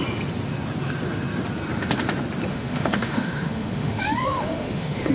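One faint, short animal call that rises and then falls in pitch about four seconds in, with a few faint knocks and a louder thump near the end.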